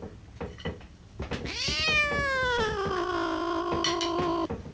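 A few light drumstick taps, then a long cat yowl that rises briefly and slides slowly down in pitch. One sharp stick tap lands near its end.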